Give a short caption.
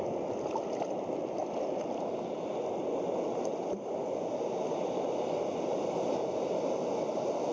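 Sea surf sloshing and gurgling against a camera held at the waterline, a steady, muffled churn of breaking waves and foam.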